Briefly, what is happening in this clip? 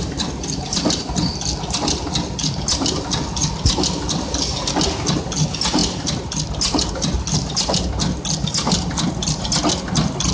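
Automatic dry-cell battery shrink-sleeve packaging machine running steadily: a fast, even clatter of sharp mechanical clicks over a constant low hum.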